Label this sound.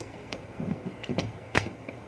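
clicks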